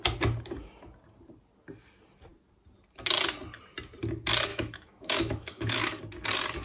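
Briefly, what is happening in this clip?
Ratchet socket wrench on an extension bar, worked back and forth to undo a bolt. A few separate clicks come first.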